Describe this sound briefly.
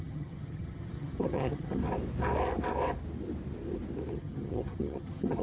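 A spoon stirring thick chocolate cake batter in a ceramic mug.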